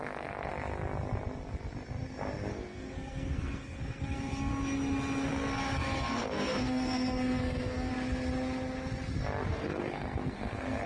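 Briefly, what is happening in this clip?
Radio-controlled model helicopter in flight.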